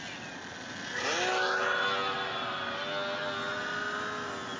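Small electric motor and propeller of a HobbyZone Champ RC plane whining as the plane flies by. About a second in, the pitch rises quickly and peaks with a short whoosh. The whine then holds nearly steady and fades slowly, sinking a little in pitch.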